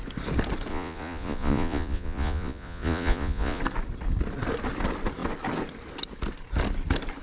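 Mountain bike riding fast down a rough trail: a continuous, irregular clatter of knocks and rattles as it runs over rocks and roots, over a steady low rumble.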